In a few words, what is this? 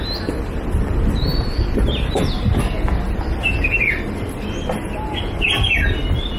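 bird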